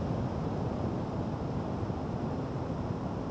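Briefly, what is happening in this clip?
Steady wind rush on an action camera's microphone while riding a motorcycle at road speed, with engine and tyre noise underneath.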